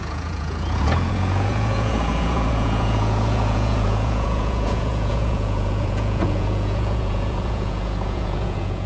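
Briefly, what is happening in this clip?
JCB backhoe loader's diesel engine running under work, its pitch rising and falling as the machine pushes and levels soil.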